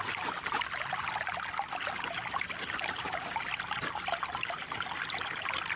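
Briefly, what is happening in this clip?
Muddy water pouring over a low grassy bank in a steady, splashing flow.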